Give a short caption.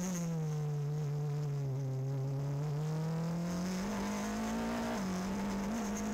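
Formula Renault single-seater's four-cylinder racing engine running hard at high revs, heard from on board.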